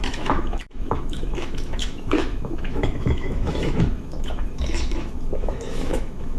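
Two people eating at a table: close-up chewing and mouth sounds, a bowl being drunk from, and the light clicks of spoons and chopsticks against ceramic bowls, coming irregularly. The sound drops out for a moment about half a second in.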